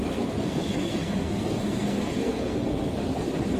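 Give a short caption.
EMD SD40-2 diesel locomotive passing close by.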